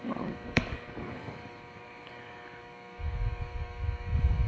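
Handling noise as a squeeze bottle of air-tool oil is opened and oil is put into a pneumatic nibbler's air inlet: a sharp click about a second in, then a low rubbing rumble over the last second and a half. A steady electrical hum runs underneath.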